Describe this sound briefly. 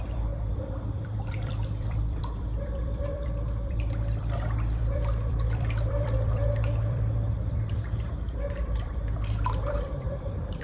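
Gentle water splashing and dripping from a swimmer moving slowly through a pool.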